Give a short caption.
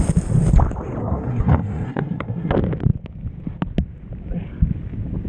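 Kawasaki SXR1500 stand-up jet ski running through surf with wind on the microphone and a steady high whine.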